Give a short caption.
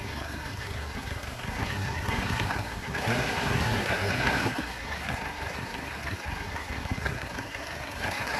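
A motorhome van's engine running, rising and falling in loudness a few times as the van sits bogged down in soft sand.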